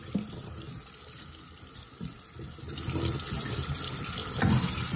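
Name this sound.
water tap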